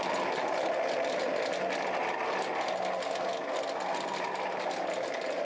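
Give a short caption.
Elevator machinery starting up abruptly and running, a steady hum with a fast, dense rattling clatter over it.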